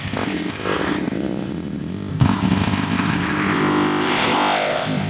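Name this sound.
dirt bike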